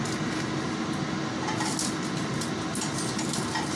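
Steady low hum and hiss of kitchen background noise, with a few faint clicks.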